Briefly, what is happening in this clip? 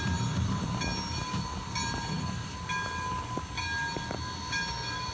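Bachmann K4 model steam locomotive running with a TCS WOW Steam sound decoder.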